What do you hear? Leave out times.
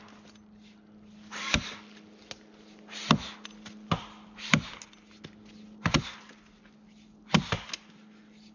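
Axe chopping into the base of a standing tree.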